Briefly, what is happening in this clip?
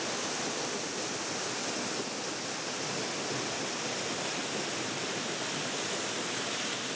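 Waterfall running: water pouring over rock ledges into a plunge pool, a steady rushing hiss with no change.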